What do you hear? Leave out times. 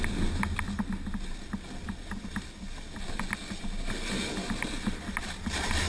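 Skis sliding and scraping over wind-crusted off-piste snow, with wind rumbling on the microphone and scattered sharp clicks.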